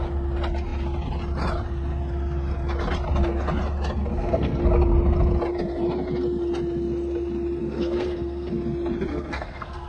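Mini excavator's diesel engine running under load with a steady hydraulic whine, which stops about eight and a half seconds in. The engine's low drone eases a little past halfway, and the bucket scrapes and knocks through loose soil and stones.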